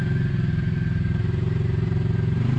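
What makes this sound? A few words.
UTV engine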